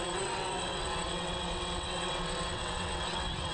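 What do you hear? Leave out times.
DJI Phantom 3 quadcopter in flight, its four motors and propellers whining steadily.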